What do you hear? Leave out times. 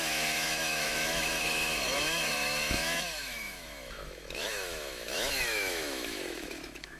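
Two-stroke chainsaw cutting into a large tree trunk.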